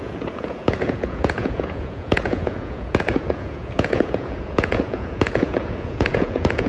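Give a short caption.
Fireworks going off.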